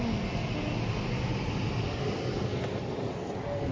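Steady rumble and hiss inside a car idling at a standstill.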